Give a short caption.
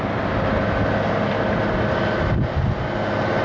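Diesel engine of a Fuchs scrap material handler running steadily with a hum.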